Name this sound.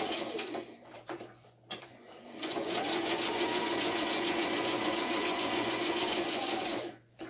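sewing machine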